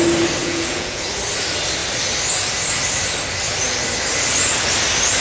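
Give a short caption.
Several 1/10-scale electric touring cars with Turnigy 17.5 brushless motors whining as they accelerate around the track, in repeated high rising whines.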